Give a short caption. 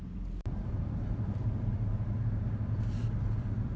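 Truck engine and tyre noise heard from inside the cab as it drives slowly along a road.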